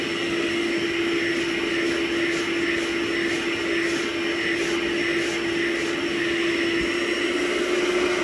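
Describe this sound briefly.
Hoover OnePwr Spotless Go cordless portable carpet and upholstery cleaner running steadily, its suction motor holding one even hum while it works a carpet stain.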